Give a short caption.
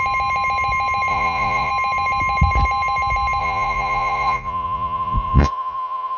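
NOAA weather radio sounding the steady 1050 Hz warning alarm tone that announces a severe thunderstorm warning.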